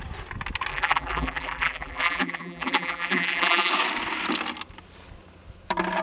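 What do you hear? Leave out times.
Dry horse feed rattling as it is tipped from a plastic bucket into a plastic fence-hung feeder.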